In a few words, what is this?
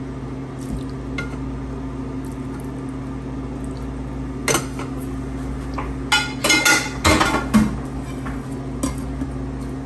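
kitchen knife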